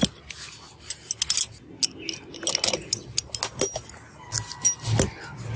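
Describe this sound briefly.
Small metal parts of a butterfly knife clicking and clinking in the hands as the brass handles and pivot pins are fitted onto the steel blade: irregular light clicks, one sharper click late on.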